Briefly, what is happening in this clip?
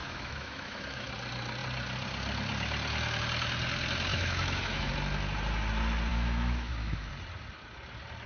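Bedford CF ice cream van's engine running, growing louder and rising in pitch as the van pulls away.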